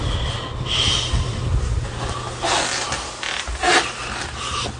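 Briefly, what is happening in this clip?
Soft, scattered rustling and handling noises of neckties being hung on a wire tie hanger, over a low steady hum.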